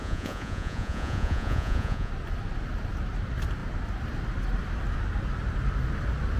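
Wind rumbling on the camera's microphone over a steady outdoor hiss in wet weather, with a few faint clicks.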